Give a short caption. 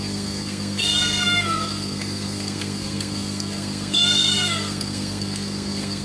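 A kitten meowing over and over.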